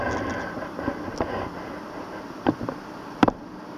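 NJ Transit Comet commuter coaches rolling past at close range, a steady rumble punctuated by sharp clicks as the wheels cross rail joints. A faint ringing tone fades out in the first second and a half.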